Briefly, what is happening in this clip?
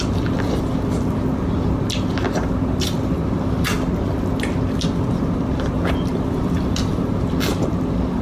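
Biting and chewing kernels off a buttery ear of steamed corn on the cob, in short sharp mouth clicks and smacks at irregular intervals.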